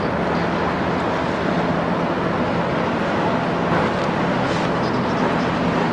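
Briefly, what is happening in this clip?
Inland car-carrier ship's diesel engine running steadily as it passes, under the wash of choppy river water and wind on the microphone.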